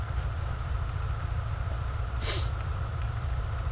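Homemade Bedini energizer pulse motor running steadily: a low hum from the spinning rotor and pulsed coils, with a fainter higher tone above it. A short hiss comes about two and a half seconds in.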